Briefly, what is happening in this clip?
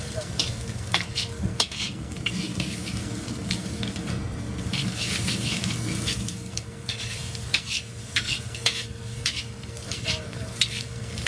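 Scallion pieces sizzling in hot oil in a wok, with a metal wok spatula scraping and clacking against the wok over and over as they are tossed, and a steady low hum underneath. This is the stage of frying the scallion whites until their aroma comes out.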